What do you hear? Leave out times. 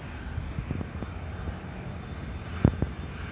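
Boeing 767-300ER on final approach, its twin turbofan engines whining and rumbling and growing steadily louder as it nears and passes low.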